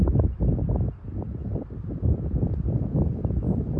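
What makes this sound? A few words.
goose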